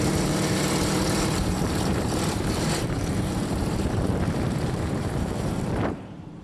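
Lifted mud truck's engine running loud and steady as it drives ahead, then dropping away suddenly about five and a half seconds in.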